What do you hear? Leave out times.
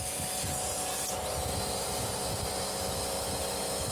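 Truck-mounted HIAB crane's hydraulics running while the rear stabiliser leg is worked.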